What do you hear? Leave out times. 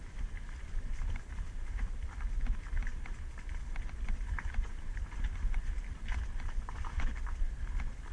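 Wind buffeting and rumble on an action camera riding along on a mountain bike over a dirt trail, with scattered knocks and rattles from the bike on rough ground.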